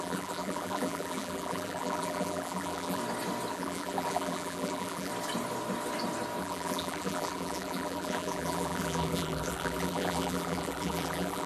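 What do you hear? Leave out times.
Aquarium filter running: a steady trickle and splash of water with a steady motor hum.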